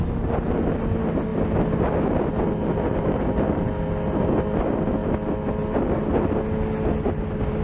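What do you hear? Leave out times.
Yamaha R6 inline-four engine running steadily at cruising revs, with wind rushing over the microphone. Its note sinks slightly.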